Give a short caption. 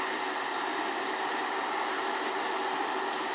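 Galotrax 300 tracked forestry mulcher running under load as its rotor grinds brush and branches, a loud, steady mechanical whir.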